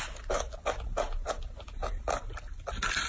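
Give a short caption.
A young macaque crunching and chewing crisp dried sweet potato sticks and fruit chips, a run of short, sharp, irregular crunches.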